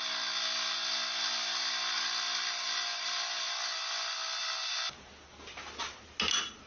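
Sieg X2.7L benchtop milling machine running a fly cutter fitted with a DCMT insert across a steel plate: steady motor whine and cutting noise that stops suddenly about five seconds in. A few sharp clicks follow near the end.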